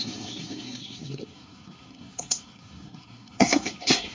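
Sharp computer mouse clicks: one about two and a half seconds in and a quick cluster about three and a half to four seconds in. Before them, a rhythmic high chirping fades out during the first second and a half, then there is a short near silence.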